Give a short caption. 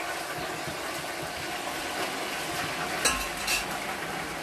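Tomato stew bubbling hard in a covered pot.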